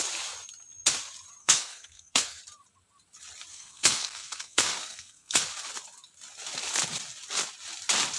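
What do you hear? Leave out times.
Machete slashing through forest undergrowth.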